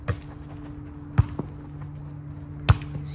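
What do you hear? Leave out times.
Volleyball struck by players' hands and forearms in a long rally.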